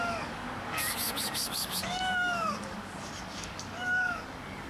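Stray cats meowing: three meows, the second the longest, about two seconds in. Before it, about a second in, comes a quick run of about six short rustles.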